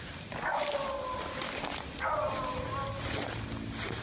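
A dog baying faintly twice on the trail of a swamp rabbit: two drawn-out calls about a second each, steady in pitch and sliding slightly down at the end.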